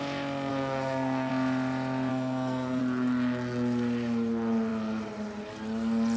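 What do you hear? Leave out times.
A car engine held at high revs through a burnout, its rear tyres spinning, the pitch dipping and climbing back several times as the throttle is worked.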